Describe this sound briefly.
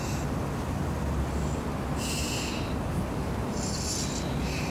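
Breathing with sniffs.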